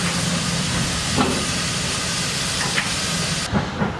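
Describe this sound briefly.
Steam hissing steadily from a standing Great Western Saint class 4-6-0 steam locomotive.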